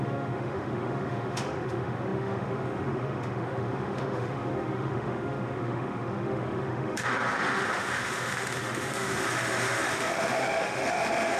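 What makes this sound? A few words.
welding arc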